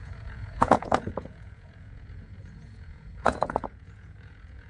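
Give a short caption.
Five sharp knocks.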